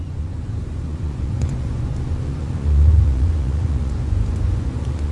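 A low, steady rumble that swells about two and a half seconds in and then eases back.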